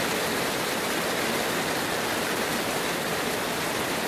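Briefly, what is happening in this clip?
Heavy rain falling steadily, a dense, even hiss with no let-up.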